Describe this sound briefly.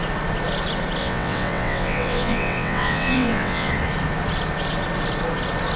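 Small birds chirping repeatedly in the background over a steady camcorder hum.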